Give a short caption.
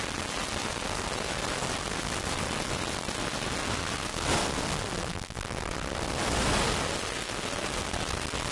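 A loud, distorted wall of noise from many video soundtracks playing on top of one another, with no single sound standing out.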